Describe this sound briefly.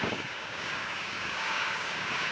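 Boeing 737-800's CFM56 turbofan engines at taxi power: a steady jet rush and whine that holds even as the airliner taxis in.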